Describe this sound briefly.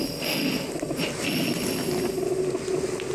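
Live-steam 1:20.3-scale model of a Rio Grande K-36 steam locomotive chuffing as it runs, with rhythmic exhaust beats and steam hiss. The beats fade for a while, leaving a steady hum.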